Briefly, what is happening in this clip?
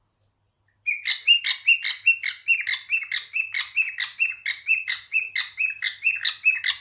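Male cockatiel singing.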